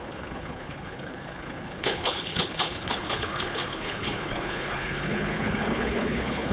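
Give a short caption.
Road vehicles running and idling at a railway level crossing.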